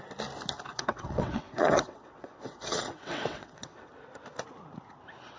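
Footsteps crunching and scraping over rocks and dry grass, irregular, with a louder crunch about one and a half seconds in.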